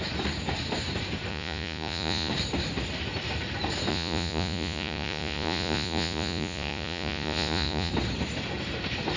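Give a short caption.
Goods train of empty coal hopper wagons passing close by at speed: a steady, rapid clatter of wagon wheels over the rail joints.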